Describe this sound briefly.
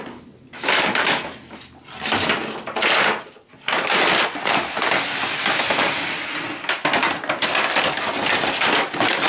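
Paper shopping bags crinkling, rustling and tearing as a beagle grabs them in his mouth and paws at them.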